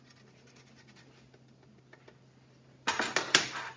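Parmesan cheese being grated by hand on a small handheld grater over a bowl: quick, faint, rapid scraping strokes that stop after about a second. About three seconds in comes a louder, brief clatter of kitchen things being handled.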